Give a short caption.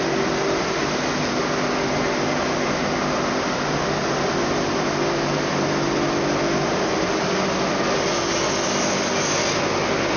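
Motor-driven wire brush wheel running with a steady hum.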